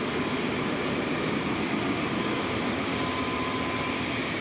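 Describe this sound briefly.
Ship's engine-room machinery running: a loud, steady, unbroken drone of engines and auxiliary machines, with a faint steady whine over it.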